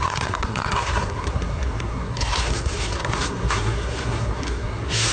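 Pages of a picture book being handled and turned: soft paper rustles and flicks, with a denser rustle near the end.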